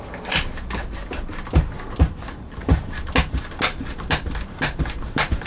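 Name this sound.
bar clamp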